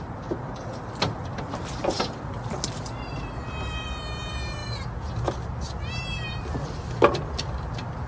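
A kitten meowing twice: a long, high meow about three seconds in, then a shorter, arched one around six seconds. A few sharp clicks come between, the loudest near the end.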